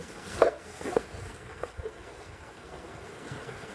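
Shallow river water rushing steadily past, with one loud, sharp sound a little over half a second in and a weaker one about a second in.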